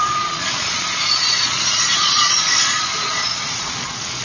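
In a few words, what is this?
dump truck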